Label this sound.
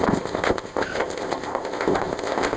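horse hooves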